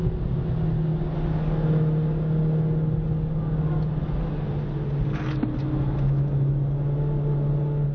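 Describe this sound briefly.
Renault Clio RS IV's turbocharged four-cylinder engine under hard acceleration on track.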